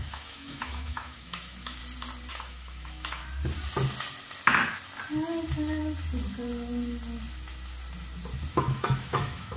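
Chopped onion dropped into hot oil in a stainless steel pot, sizzling from about a third of half a second in, while a wooden spoon stirs it and knocks against the pot. A sharp, louder knock comes a little before the middle.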